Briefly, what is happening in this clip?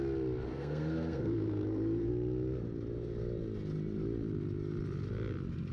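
Pit bike engine under race throttle.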